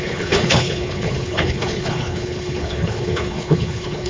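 Passenger train running, heard from inside the carriage: a steady low rumble with a constant hum and a few sharp clicks from the wheels and track.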